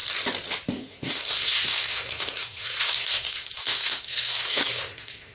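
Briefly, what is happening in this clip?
Crinkling and rustling handling noise in irregular bursts, with small clicks, as things are handled and moved about close to the microphone.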